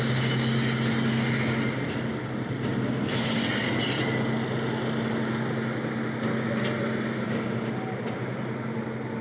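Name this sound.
tamping machine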